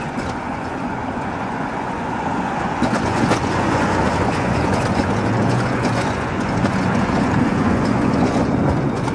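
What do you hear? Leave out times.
City street traffic noise: a steady wash of road noise, with passing motor vehicles swelling up and fading away several times.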